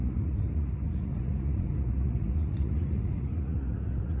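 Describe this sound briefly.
Steady low outdoor background rumble with a few faint scattered clicks; no meowing or other call from the kittens.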